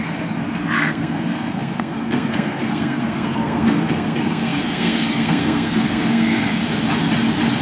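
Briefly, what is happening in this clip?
WDM-3A diesel locomotive's 16-cylinder ALCO engine running as the train rolls slowly into the station, growing steadily louder as it comes closer.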